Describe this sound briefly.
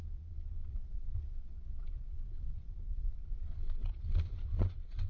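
Nissan Pathfinder engine working hard as it drives up sand dunes, heard from inside the cabin as a deep, loud rumble that builds as it pulls away, its note rising and falling with the revs.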